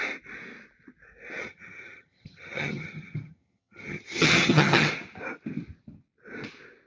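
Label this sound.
breathing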